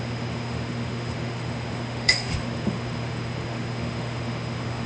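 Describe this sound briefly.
Steady low hum of room fans, with a few sharp clinks of a metal spoon against a glass jar and glass bottle.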